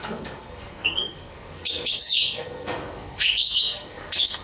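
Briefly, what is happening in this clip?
Caged finches, European goldfinches kept with canaries, singing.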